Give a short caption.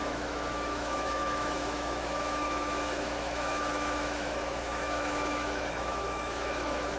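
Handheld hair dryer running steadily, blowing air through hair, with a steady motor whine over the rush of air.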